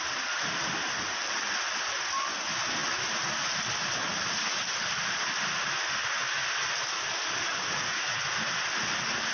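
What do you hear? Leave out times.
Heavy rain pouring down in a downpour, a loud steady hiss that keeps up throughout.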